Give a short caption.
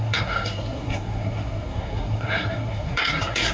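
Spoons and forks clinking and scraping on ceramic plates and bowls in a string of short, irregular clinks.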